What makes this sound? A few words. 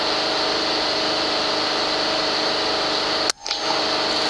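air rifle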